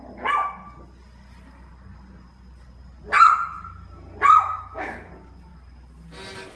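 Small puppy giving four short, high-pitched barks: one about half a second in, then three close together between about three and five seconds.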